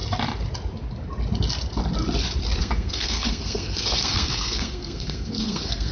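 Clear plastic wrapping crinkling and rustling as a boxed action camera is picked up and turned over, with scattered light clicks and a denser burst of crackle about three seconds in.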